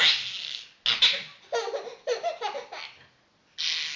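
A baby laughing in loud bursts: a long peal at the start, a shorter one about a second in, then a run of quick short laughs, a brief pause, and another peal beginning near the end.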